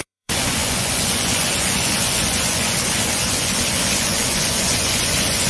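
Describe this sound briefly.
Steady rush of whitewater tumbling between boulders.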